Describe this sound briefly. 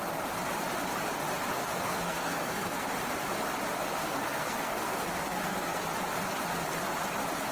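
Rocky forest stream running steadily over stones, a continuous even rush of water.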